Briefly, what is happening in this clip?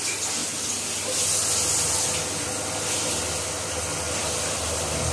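Kitchen tap running steadily, filling a vessel with tap water.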